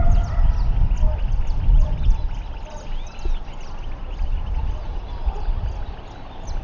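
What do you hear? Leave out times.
Open-air wetland ambience.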